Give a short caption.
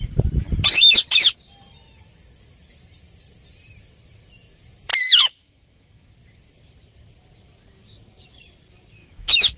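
Alexandrine parakeets calling: about nine short, loud calls spread through the half minute, some in quick pairs, with fainter chatter between them.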